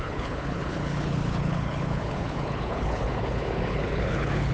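Steady low rumble of vehicle noise with a faint hum that swells slightly twice.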